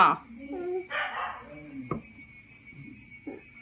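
Short, high-pitched vocal sounds from a young child, with a single sharp click about two seconds in.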